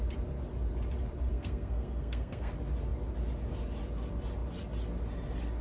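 Steady low rumble, with a few faint taps and rubs from a hand working acrylic paint along the edges of a canvas.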